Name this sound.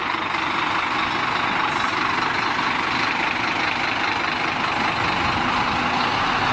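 bus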